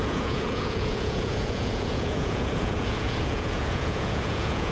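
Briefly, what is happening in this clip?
Go-kart engine running hard, its pitch drifting up and down as the kart speeds up and slows, over a dense steady rush of noise.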